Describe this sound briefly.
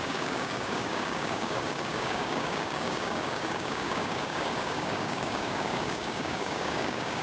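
Heavy rain falling steadily on a concrete rooftop, a loud even hiss.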